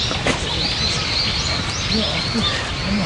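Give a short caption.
Outdoor bird chorus.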